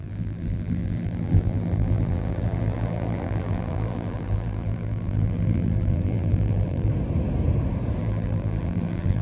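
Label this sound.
ocean waves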